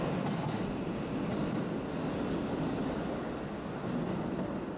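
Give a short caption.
JR West 323-series electric train pulling away.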